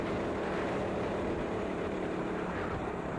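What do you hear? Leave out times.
Motorcycle engine running at a steady note while riding, under a loud rushing noise.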